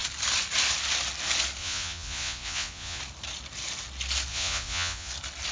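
Dry fallen leaves crunching underfoot in a quick, irregular run of crisp crunches.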